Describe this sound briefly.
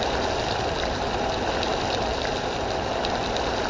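A steady, low background noise with no distinct events, like room tone or an ambient drone.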